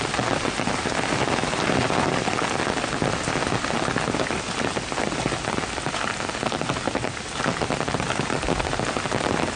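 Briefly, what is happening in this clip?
Heavy downpour: rain falling steadily and hard on a gravel path and on the leaves of dense shrubs and trees.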